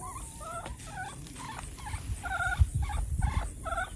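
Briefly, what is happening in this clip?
Hens clucking.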